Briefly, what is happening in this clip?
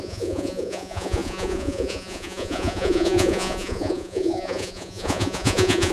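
A flock of domestic pigeons cooing repeatedly.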